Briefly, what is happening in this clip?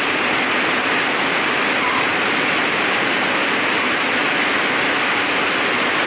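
Steady, dense noise of textile spinning-mill machinery running, with a simplex roving frame in front.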